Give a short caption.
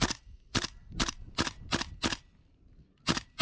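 An airsoft rifle firing in strings of sharp, snapping shots.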